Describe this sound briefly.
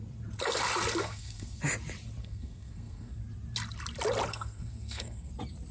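Water splashing at the side of a wooden boat as a hooked fish is drawn in on a hand line.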